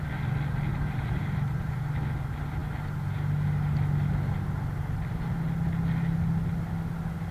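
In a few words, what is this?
bicycle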